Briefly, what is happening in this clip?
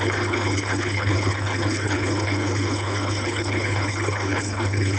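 Small metalworking lathe running steadily, spinning a flywheel during a light skimming pass to clean etch marks off its face.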